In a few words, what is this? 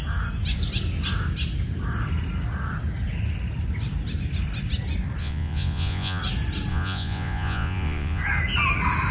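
birds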